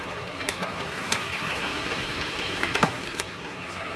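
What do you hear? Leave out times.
Pickup truck engine idling steadily.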